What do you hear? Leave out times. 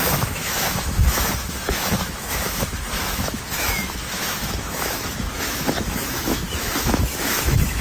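Footsteps of a person walking through tall pasture grass.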